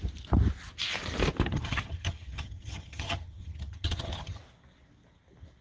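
Paper pages of a lined notepad being flipped over and handled: a crisp rustling that lasts about five seconds, with a thump about half a second in.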